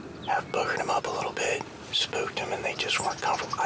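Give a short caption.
A man whispering to the camera in short phrases with brief pauses, his voice low and breathy with sharp hissed consonants.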